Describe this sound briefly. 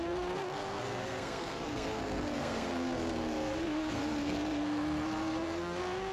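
Rover Vitesse sports sedan race car's engine at full racing effort, heard from inside the cockpit: the pitch climbs and falls again and again as the driver works up and down the gears through a fast lap, over steady wind and road noise.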